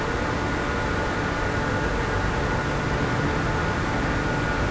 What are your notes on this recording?
water pump of sewer works site at night, the city, the country & me: february 6, 2014